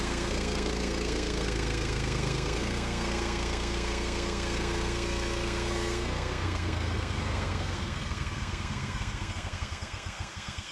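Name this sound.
sawmill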